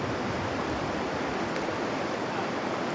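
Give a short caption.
Steady rushing of a creek, with a couple of faint clicks as gravel is scooped by hand into a plastic gold pan.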